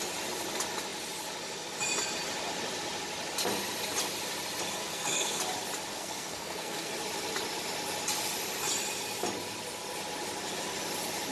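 Automatic maxi-roll paper band saw cutting machine running: a steady mechanical hum and hiss, with irregular sharp clacks and three brief high-pitched sounds spread through it.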